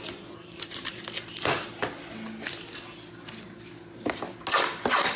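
Hands handling trading cards and a cardboard hobby box: a single sharp tap about one and a half seconds in, then several quick crinkling, scraping bursts near the end as the last box is opened.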